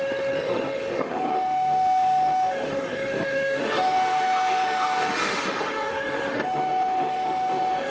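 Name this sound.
crossing alarm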